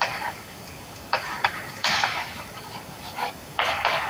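Chalk writing on a blackboard: a series of faint, irregular taps and short scratches as letters are formed.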